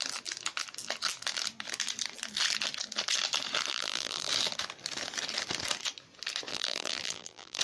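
Foil wrapper of a Pokémon Steam Siege booster pack crinkling and tearing as it is pulled open by hand: a dense crackle, loudest in the middle, with a brief lull and a sharp snap near the end.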